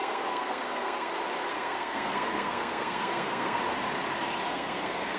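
Go-karts running laps on an indoor track, heard as a steady noisy drone with a faint continuous whine.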